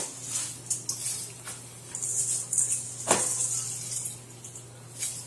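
Raw basmati rice poured from a stainless steel bowl into a pot of boiling water: a patchy hiss of grains sliding and pattering in, with two sharp knocks, one just after the start and one about three seconds in. A steady low hum runs underneath.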